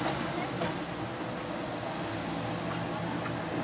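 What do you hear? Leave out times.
Road traffic driving over a railway level crossing.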